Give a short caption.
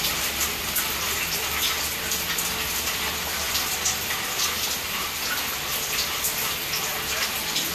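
Steady rain falling: a constant hiss sprinkled with many sharp drop ticks.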